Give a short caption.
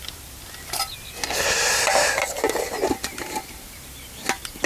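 A spoon clinking and tapping against a stainless-steel thermal mug, with scattered small knocks and two short stretches of rustling and scraping.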